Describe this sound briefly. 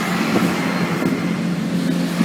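Diesel multiple-unit passenger train approaching and running past at a level crossing: a steady engine drone under wheel-and-rail noise that grows louder.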